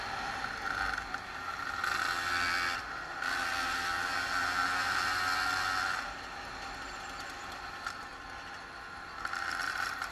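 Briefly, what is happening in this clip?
Small two-stroke moped engines running on the road, the nearest one heard close up from the rider's own machine.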